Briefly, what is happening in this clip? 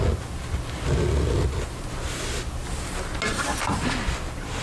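Hands rubbing and finger-pressing cotton quilting fabric against a table, in two short stretches of low rubbing.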